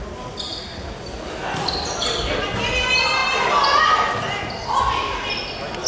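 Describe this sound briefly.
Basketball game play on a hardwood court: sneakers squeaking, the ball bouncing and players' voices.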